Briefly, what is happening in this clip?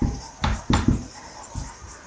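Marker pen writing on a whiteboard: quiet, short, irregular strokes and taps as letters are written.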